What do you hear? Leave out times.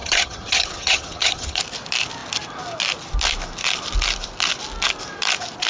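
Hand-held pepper mill grinding peppercorns over steaks.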